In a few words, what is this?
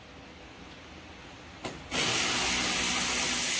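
power ratchet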